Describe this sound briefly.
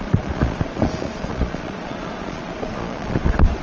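Marker writing on a whiteboard: faint scattered taps and scratchy strokes.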